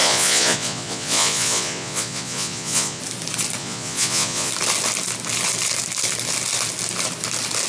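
Clear plastic wrapper crinkling and crackling as hands work it open, loudest about half a second in, then a run of smaller irregular crinkles.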